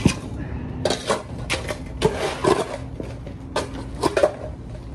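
Two steel shovels digging into broken concrete and wet soil: irregular scrapes and sharp metallic clinks of the blades, about eight or nine strikes.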